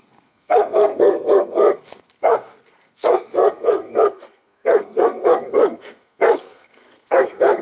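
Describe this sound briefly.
A dog barking in quick runs of several short, sharp barks, broken by brief pauses throughout.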